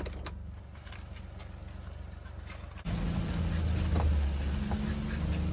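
A utility vehicle's engine runs as a steady low drone, with a few sharp clicks at the start. About two and a half seconds in it cuts abruptly to a louder, fuller engine drone.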